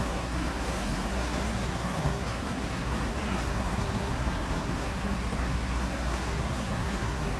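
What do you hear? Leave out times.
Seawater from breaking waves washing across a tanker's steel deck: a loud, steady rush of water and spray, with a low steady hum underneath.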